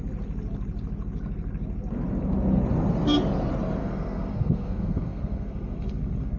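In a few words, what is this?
vehicle horn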